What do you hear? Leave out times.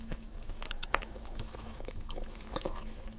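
Close-miked chewing and biting of a mini cheese pizza: irregular wet mouth sounds with many small sharp clicks and crunches.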